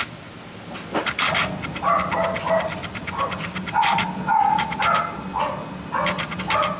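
Foil tape being peeled off the skin of the cheek, crackling in short clicks, mixed with short high-pitched whimpering cries.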